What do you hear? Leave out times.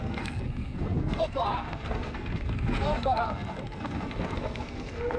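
Mountain bike descending a rough dirt trail, heard from a camera mounted on the rider: constant wind buffeting on the microphone with steady rattling and clatter from the bike and tyres over the ground. A few short voice calls break through now and then.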